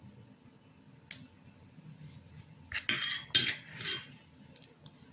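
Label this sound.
spoon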